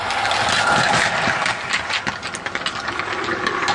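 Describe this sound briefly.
16mm-scale garden railway train running past close by.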